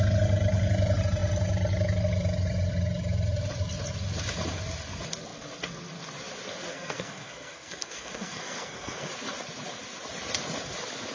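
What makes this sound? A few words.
elephant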